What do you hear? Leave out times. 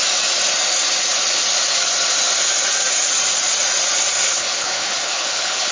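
Bandsaw running steadily while its blade cuts a wooden board along a curved line for a furniture leg.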